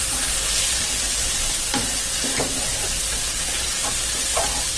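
Chicken and shrimp sizzling in oil in a stone-coated wok over high heat, with a steady hiss. A wooden spatula knocks and scrapes against the pan at irregular intervals, about once a second, as the food is stir-fried.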